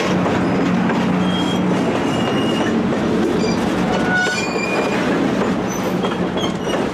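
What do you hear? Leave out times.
Passenger train cars rolling past at close range: a steady rumble of steel wheels on rail, with brief high wheel squeals now and then.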